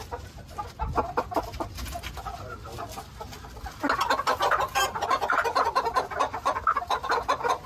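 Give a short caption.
Ko Shamo bantam game chickens clucking in long, rapid runs that swell and fade.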